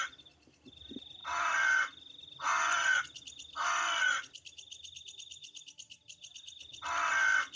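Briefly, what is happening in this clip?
Crows cawing.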